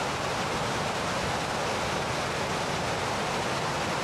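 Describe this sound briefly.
Steady rush of the Katun River's fast, turbulent water over rocky rapids.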